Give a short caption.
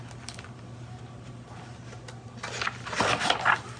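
Paper pages of a picture book being turned by hand.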